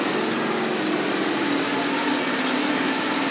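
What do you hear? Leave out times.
Radio-controlled model tanks driving.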